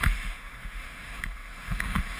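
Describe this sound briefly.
Skis sliding and scraping over packed snow in a steady hiss, heard from a body-worn camera.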